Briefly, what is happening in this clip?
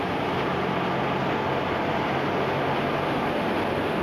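WAP-4 electric locomotive and its passenger coaches passing at speed, the wheels running over the rails. The sound grows steadily louder as the train approaches and stays loud as the coaches go by.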